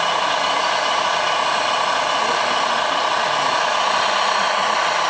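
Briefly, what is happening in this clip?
Radio-controlled dump truck running steadily with an even, unchanging hum of several tones while its tipper bed is raised and lowered.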